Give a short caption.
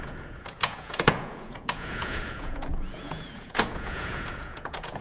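Scattered knocks and clicks over rustling.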